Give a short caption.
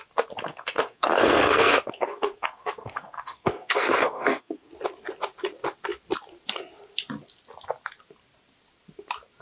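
Close-up eating of thick jjajang ramen noodles.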